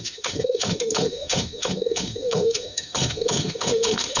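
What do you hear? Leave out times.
Domestic pigeons pecking grain from a metal feed tray: a rapid, irregular run of sharp beak clicks against the metal.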